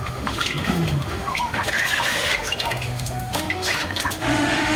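Water sloshing and splashing in a metal pot as a hand scoops and stirs it, with irregular small splashes and clicks. About four and a half seconds in, a louder, steady rushing noise takes over.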